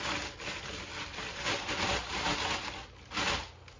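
A taped package being opened by hand: rustling and ripping of the wrapping and tape in uneven strokes, the loudest about three and a half seconds in.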